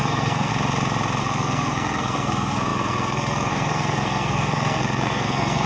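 A small engine running steadily at constant speed.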